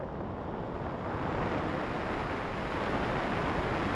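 Wind buffeting a small camera's microphone as two people descend under a tandem parachute canopy: a steady rushing noise, growing a little louder toward the end.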